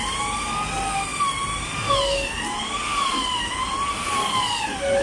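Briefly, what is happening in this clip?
Handheld electric scrubbing tool worked over fabric sofa cushions, its motor giving a high whine that wavers up and down in pitch.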